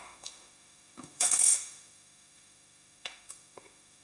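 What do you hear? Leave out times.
A metal spoon and a ceramic bowl clatter as the bowl is set down on a table.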